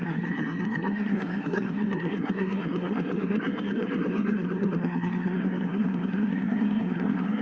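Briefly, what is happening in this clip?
A fishing trawler's engine running steadily: a low, even drone that does not change in pitch.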